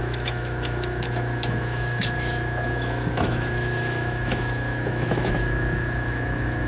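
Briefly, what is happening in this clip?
Singer 20U industrial zigzag sewing machine's electric motor humming steadily while the needle is stopped, with a few light clicks.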